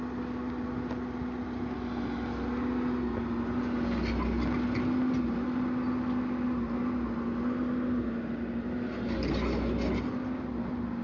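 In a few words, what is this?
excavator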